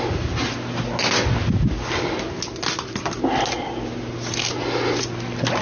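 Irregular sharp clicks and short rustles of small items being handled, a few at a time and some louder than others, over a faint steady low hum.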